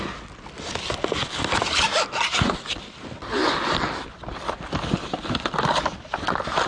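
A soft fabric tool bag holding a cordless framing nailer being opened and rummaged through: rustling of the fabric with many small, irregular clicks and knocks as the tool and its parts are handled.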